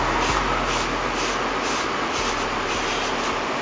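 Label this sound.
hairbrush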